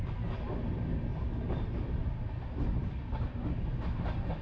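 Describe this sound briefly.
Passenger train running, heard from aboard: a steady rumble with the clickety-clack of the wheels over rail joints.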